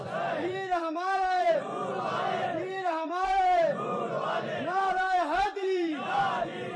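A crowd of voices chanting a phrase in unison, repeated about every second or so, each call rising and falling in pitch. The chanting cuts off abruptly just before the end.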